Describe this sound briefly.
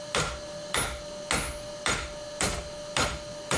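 Blacksmith's hand hammer striking hot steel on the horn of an anvil, forging a wood-carving chisel.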